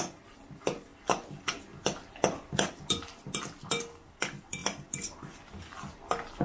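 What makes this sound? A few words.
spoon and bowl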